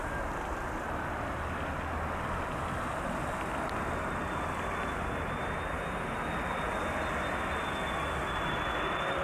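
Airbus A330-300 airliner on final approach with its gear down, the rushing sound of its two jet engines growing slowly louder as it comes closer. A faint high whine joins in about three and a half seconds in and climbs slightly near the end.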